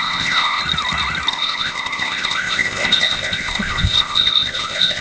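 Frogs calling from the pond in a continuous warbling chorus, with a steady high-pitched trill above it.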